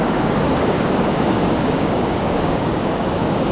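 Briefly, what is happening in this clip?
Pacific surf breaking and washing up a sand beach: a steady, unbroken rush of waves.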